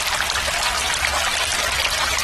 fragment from a reading session, poem Tihožitje (Still life) by Danilo Kiš
Malečnik, Slovenia